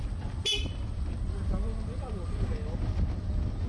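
Steady low rumble of wind and road noise on an open sightseeing cart as it drives along, with a short, high horn toot just under a second in. Faint voices follow.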